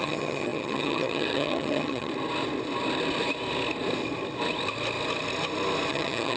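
Radio-controlled drift car heard from a camera mounted on the car: a steady motor and drivetrain whine over tyre and chassis noise as it drifts on the smooth floor.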